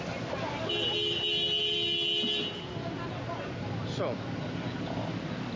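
A vehicle horn sounds one long steady blast of about two seconds, starting about half a second in, over the hum of street traffic.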